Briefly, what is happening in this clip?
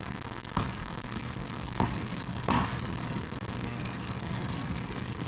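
Four light taps and clicks as fingers pinch the pie dough's edge into flutes against the rim of a metal pie pan, over a steady low room hum.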